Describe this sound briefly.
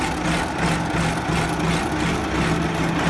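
A tractor engine idling with light clicks.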